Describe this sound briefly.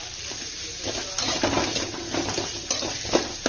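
Shallots, garlic and dried red chillies frying in oil in a metal kadai, sizzling steadily.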